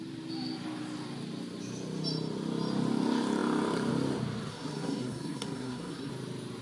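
A motor vehicle engine running, growing louder to a peak about halfway through and then easing off, with a single sharp click a couple of seconds later.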